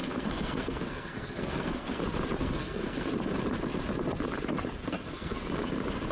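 Mountain bike rattling and clattering over rough, stony trail ground, tyres crunching, in a dense run of irregular knocks.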